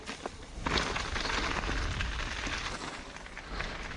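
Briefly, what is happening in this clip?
Wind rumble on an action camera's microphone with tyre and trail noise from a mountain bike riding down a trail at speed.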